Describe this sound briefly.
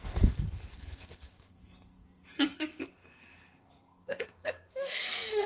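Cockatiel's wings flapping as it flies down and lands on a person's head.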